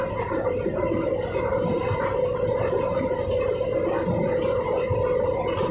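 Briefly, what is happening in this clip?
Candy front-loading washing machine running a rinse-and-spin cycle, its drum turning slowly: a steady motor hum with water gurgling and sloshing around the tumbling clothes.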